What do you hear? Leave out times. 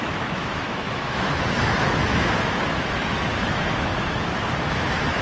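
Waves breaking on a sandy beach.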